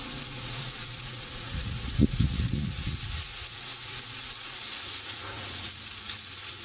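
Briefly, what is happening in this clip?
Meat sizzling steadily on a hot sac, a domed iron griddle.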